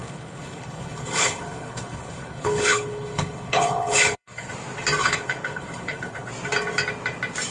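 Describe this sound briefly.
Metal spatula and spoon scraping and clinking against a flat iron griddle (tawa) as slices of bread are toasted and turned: a run of short scrapes and taps, a few of them ringing briefly.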